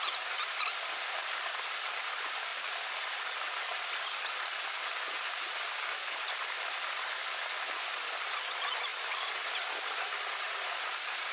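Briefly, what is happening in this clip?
Waterfall pouring into a rock pool: a steady, even rush of falling water, with a few faint clicks over it.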